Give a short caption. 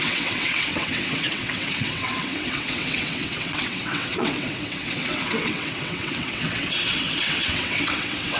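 Cashew-paste patties sizzling softly as they are laid on a hot, lightly oiled tawa griddle.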